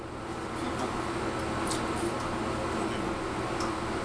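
Steady background hum and hiss, with a couple of faint light clicks.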